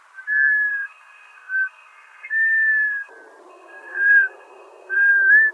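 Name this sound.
black scoter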